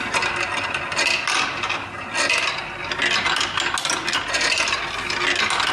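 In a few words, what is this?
small parts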